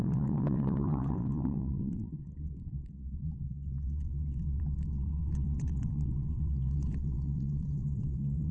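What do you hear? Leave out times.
Muffled underwater rumble of moving water, picked up by a phone's microphone sealed in a waterproof case.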